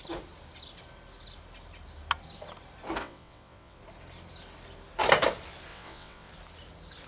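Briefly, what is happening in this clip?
Corrugated sheet-metal shed door being worked by hand: a few knocks and clicks from the latch and panel.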